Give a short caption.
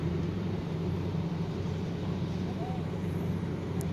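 Steady low hum of an idling engine, with faint distant voices now and then.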